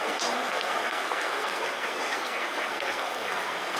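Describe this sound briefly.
Steady outdoor background hiss with a few sharp clicks or taps.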